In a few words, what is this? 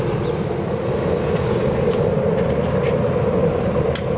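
hammer and anvil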